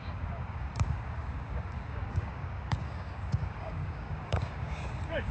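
A volleyball struck by players' hands and forearms during a rally: three sharp slaps, about two seconds apart.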